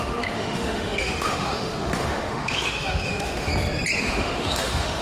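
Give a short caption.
Badminton hall during play: rackets strike shuttlecocks in frequent, irregular sharp cracks from several courts, with short high squeaks of court shoes on the wooden floor. Players' and spectators' voices murmur throughout, echoing in the large hall.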